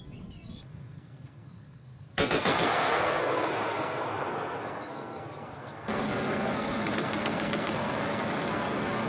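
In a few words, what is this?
machine gun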